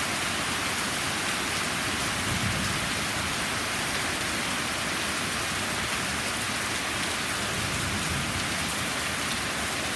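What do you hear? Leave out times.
Steady rain falling on a flagstone patio and the trees around it during a thunderstorm. Thunder rumbles faintly a couple of times.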